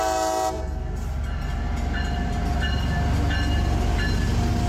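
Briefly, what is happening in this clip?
MBTA Commuter Rail HSP46 diesel locomotive sounding its horn for the grade crossing.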